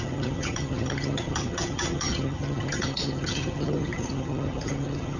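Close-miked eating sounds: a quick run of light clicks and taps, like a spoon on a bowl and chewing, from about one and a half to three seconds in, then a soft thump, over a steady low hum.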